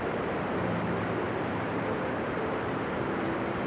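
Light aircraft in cruise flight: steady engine and propeller drone under a heavy rush of wind noise, with faint engine tones shifting slightly in pitch.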